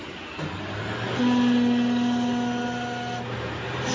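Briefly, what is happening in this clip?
CNC lathe running an automatic machining cycle, its chuck spinning and the turret tool cutting a metal workpiece.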